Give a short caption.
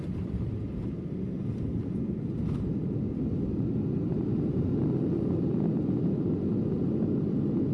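Cabin noise inside a Boeing 737-800 on its landing approach: the steady rumble of its CFM56 engines and rushing air.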